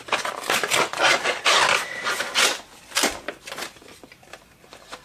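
Cardboard knife packaging being pulled open and its contents slid out: rubbing and scraping with several sharp clicks and knocks, then quieter handling near the end.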